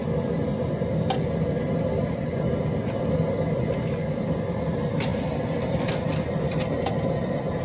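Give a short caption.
Outdoor propane cooker burner running steadily under a large aluminium boiling pot. A few light knocks come from the long metal stirring paddle against the pot's strainer basket.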